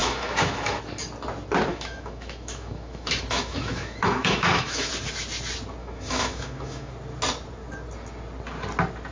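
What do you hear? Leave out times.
Scattered clicks, knocks and rubs of objects being handled: a plastic game case opened and a disc loaded into a PlayStation 4 console.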